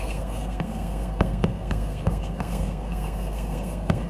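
Chalk writing on a chalkboard: a series of short, sharp taps and faint scrapes at an uneven pace as symbols are written.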